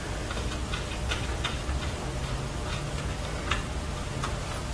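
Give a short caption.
Light, irregularly spaced clicks and ticks of metal engine parts being handled and fitted by hand on a Porsche Cayman S camshaft housing, over a low steady hum.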